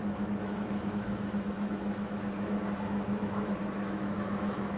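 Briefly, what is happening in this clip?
Pen scratching faintly on paper as words are written out in short strokes, over a steady low hum.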